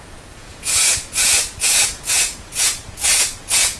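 Aerosol spray-paint can hissing in about seven short bursts, roughly two a second, starting about a second in.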